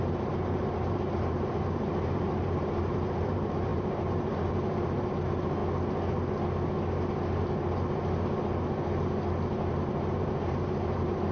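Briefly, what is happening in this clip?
A large engine running steadily: an unbroken low drone with a steady hum above it.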